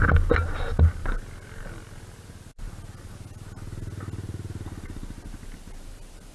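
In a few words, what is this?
motorcycle engine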